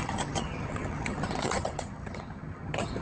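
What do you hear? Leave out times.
Rinsed chickpeas tipped from a plastic tub into a small stainless steel frying pan.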